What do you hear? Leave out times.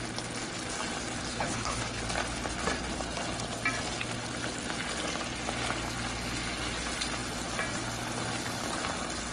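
Pork slices sizzling and bubbling in a boiling soy sauce and lemon marinade in an enamelled pot, stirred with a wooden spatula that knocks against the pot a handful of times, each knock ringing briefly.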